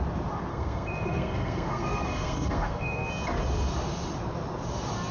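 JR East E233-8000 series train's door chime playing its three-part chime as the passenger doors slide open. Two sharp knocks about two and three seconds in, the second the loudest, come from the doors opening. A steady low hum from the stopped train runs underneath.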